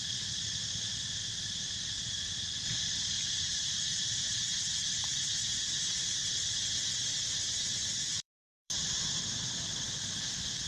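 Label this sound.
insects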